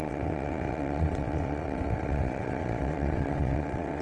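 A small boat's engine running steadily, with low wind rumble on the microphone and two brief low thumps, about a second in and near the end.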